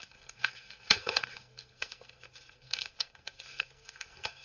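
Crinkly plastic wrapper of a McDonald's 25th Anniversary Pokémon card pack being handled, crackling irregularly, with a sharp crackle about a second in.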